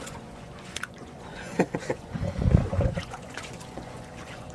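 Chef's knife slicing raw fish on a wooden cutting board, with a few light taps of the blade on the board and a low thud a little past halfway.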